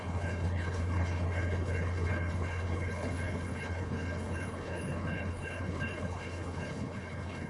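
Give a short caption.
Budd stainless-steel passenger cars of VIA Rail's 'The Canadian' rolling past, wheels clicking over the rail joints, while a level crossing bell rings steadily.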